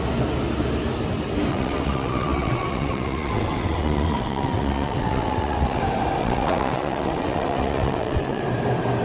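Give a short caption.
R160 subway train running with heavy wheel and rail noise while its motor whine glides down in pitch, a sign of the train slowing.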